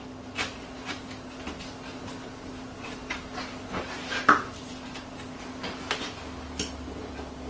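Light taps and handling sounds of a steel ruler and a leather notebook cover on a cutting mat. The loudest is a short metallic clink with a brief ring about four and a half seconds in. A faint steady hum sits underneath.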